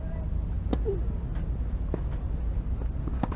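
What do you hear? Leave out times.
Tennis ball being hit or bounced.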